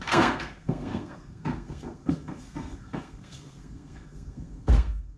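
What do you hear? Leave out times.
Cardboard food boxes handled and set on pantry shelves.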